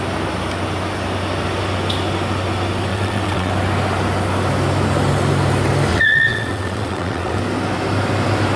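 A vehicle engine drones steadily on the hill road, growing slightly louder, with one short horn beep about five and a half seconds in.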